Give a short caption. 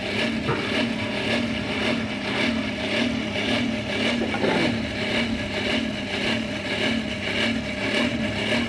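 Hand-cranked forge blower whirring steadily as it fans a charcoal fire that heats a copper pot for tinning.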